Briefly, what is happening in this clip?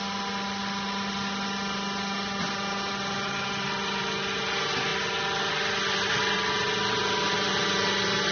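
Vertical hydraulic baler's electric motor and hydraulic pump running with a steady hum while the ram drives the press plate down, compressing a load of cardboard.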